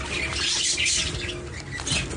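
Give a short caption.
Budgerigars chirping in short scattered bursts of high twittering, over a steady low hum.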